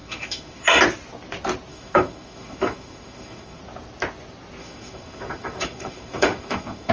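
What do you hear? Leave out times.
Scattered light clicks and taps from handling fabric at a sewing machine.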